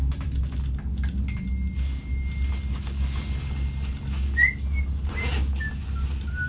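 Steady low hum of a ski lift cabin in motion, with thin high whistling tones over it. One tone holds steady for about four seconds, and shorter notes step lower in pitch near the end.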